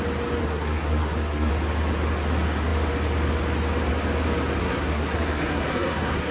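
Express car wash tunnel running: a steady rush of air from the drying blowers over a low rumble and a faint steady whine. A brief high hiss comes near the end.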